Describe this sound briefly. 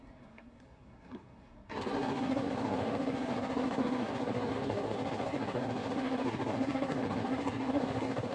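Brother NQ470 domestic sewing machine running steadily at speed while free-motion quilting.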